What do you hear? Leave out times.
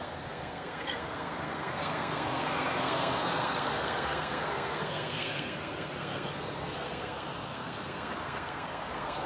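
Road traffic: motor vehicles running past.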